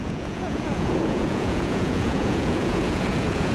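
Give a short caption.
Wind rushing and buffeting over the camera microphone during a tandem parachute descent under an open canopy.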